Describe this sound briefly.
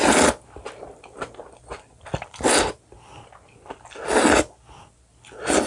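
A person slurping thin wheat noodles in broth: five short noisy slurps spread through, the last two close together, with soft chewing sounds between.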